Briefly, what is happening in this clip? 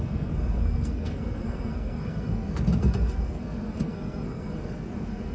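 Low rumble of road and engine noise heard inside a vehicle's cabin while driving. It slowly gets quieter as the vehicle comes to a stop.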